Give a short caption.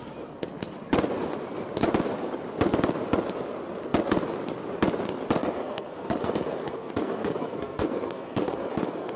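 Aerial firework shells bursting in a display.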